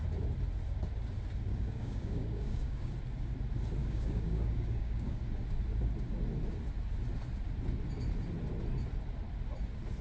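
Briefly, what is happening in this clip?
A bus in motion, heard from inside: a steady low rumble of engine and road noise.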